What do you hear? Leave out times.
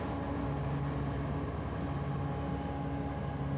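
Loaded coal train of hopper cars rolling past, wheels clattering and squealing on the rails as it runs downhill under braking.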